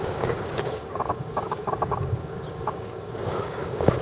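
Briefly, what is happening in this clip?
Footsteps swishing through tall grass and crackling handling noises close to the microphone, in short clusters, over a faint steady hum.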